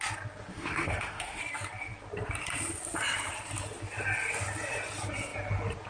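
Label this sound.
spatula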